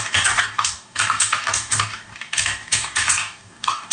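Typing on a computer keyboard: a quick run of sharp keystrokes in short bursts, about five a second, with brief pauses between the runs.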